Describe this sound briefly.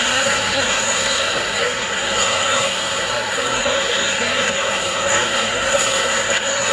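Challenger MT865C tracked tractor's diesel engine running steadily under load while pulling a reversible plough through the soil.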